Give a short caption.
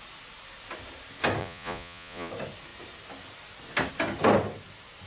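Handling noise from fitting plastic water pipe and hose at floor level: scattered short knocks, taps and rustles, in a few busier clusters, over a steady hiss.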